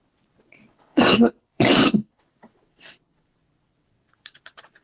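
A woman coughing twice in quick succession, about a second in.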